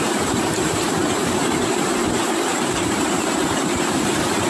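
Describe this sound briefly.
Heavy rain falling steadily on grass and leaves, a dense continuous hiss. A thin, steady high tone sits above it.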